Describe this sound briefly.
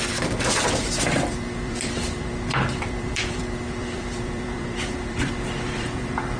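Hands working small pieces of plasticine clay onto a wire armature: a soft rustle.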